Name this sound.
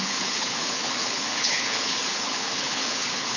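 rain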